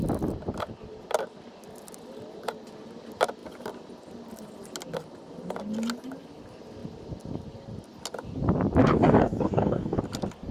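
Small sharp clicks and taps of hands working plastic spark plug wire boots and a small screwdriver while dielectric grease is dabbed into the boots. Around eight and a half seconds in comes a louder stretch of rustling and rattling as the bundle of wires is handled.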